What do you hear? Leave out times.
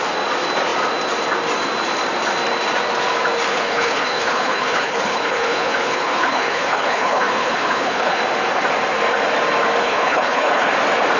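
Mark Andy 12-colour flexographic label press running, its rollers and paper web moving through the print stations: a steady mechanical rattle and whir with a few steady tones and a faint, regular ticking.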